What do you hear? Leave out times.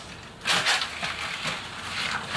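Wheelbarrow loaded with stones being pushed along a concrete path.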